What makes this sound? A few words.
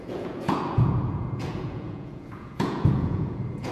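tennis ball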